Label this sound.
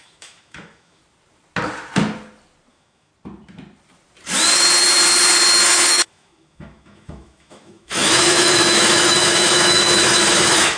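drill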